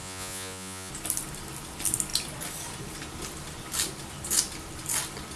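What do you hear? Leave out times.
Close-up mouth sounds of someone eating raw fresh dill.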